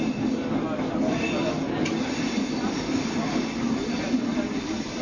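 Stockholm Metro C6 subway car running at speed, heard from inside the car: a steady rumble and rattle of wheels on track. From about half a second in there is a faint high wheel squeal, with one sharp click near the middle.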